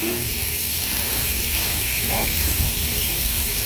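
Outdoor background with no distinct event: a steady high hiss over a faint low rumble.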